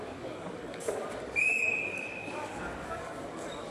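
A single whistle blast about one and a half seconds in: one high, steady tone, loudest at its start, that fades out over about a second. It comes over a constant murmur of voices in a large hall, with a short sharp thump just before it.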